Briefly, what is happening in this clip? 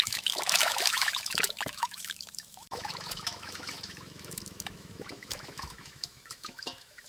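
Hands washing raw chicken wing pieces in a metal basin of water: irregular splashing and trickling in spells, with short lulls.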